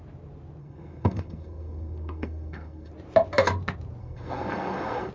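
Metal gooseneck kettles handled and set down on their heating bases: a knock about half a second in, a faint low hum, then a quick cluster of metal clinks and knocks, followed by a short hiss near the end.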